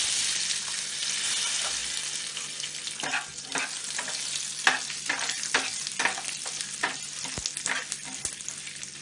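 Garlic, ginger and cumin seeds sizzling in hot oil in a nonstick frying pan along with cashews and whole spices. The sizzle is loudest at the start and eases off, while a spatula stirring them scrapes and taps against the pan again and again.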